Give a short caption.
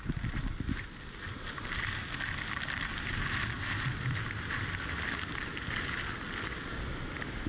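Bridal Veil Falls at Niagara: a loud, steady rush of falling water and spray, with wind and spray buffeting the microphone.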